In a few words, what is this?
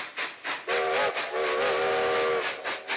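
steam locomotive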